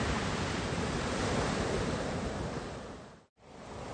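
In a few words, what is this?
ambience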